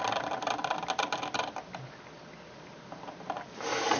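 Steel G-pen dip nib scratching across drawing paper as an ink line is drawn, a dense run of fine scratches lasting about two seconds. Near the end comes a brief rustle as the sheet of paper is shifted on the desk.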